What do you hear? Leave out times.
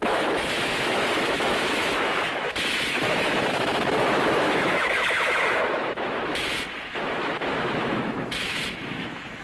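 Heavy automatic-weapons fire, machine guns and rifles shooting in long dense bursts, as in a war-drama battle soundtrack.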